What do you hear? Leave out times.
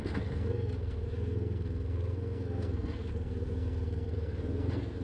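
Polaris RZR XP 1000 side-by-side's twin-cylinder engine running at low revs while crawling over rock, with frequent knocks and clatter.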